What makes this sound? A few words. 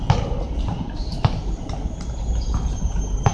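basketball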